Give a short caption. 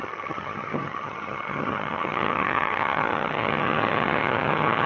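Airbus A320-200 airliner's twin jet engines on landing approach, passing low overhead.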